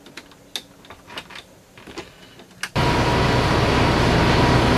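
A few light clicks of cab switches, then about three seconds in a loud, steady rushing hiss with a low rumble under it starts suddenly: the Kenworth T680's air suspension being dumped to lower the truck.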